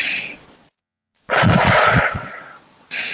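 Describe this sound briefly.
A crying woman breathing: two short breaths.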